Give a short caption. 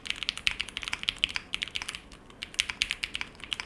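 Typing test on a split 65% mechanical keyboard built with lubed and filmed Cherry MX Black linear switches on an aluminium plate, O-ring mounted and without foam; a steady run of key clacks, described as creamy.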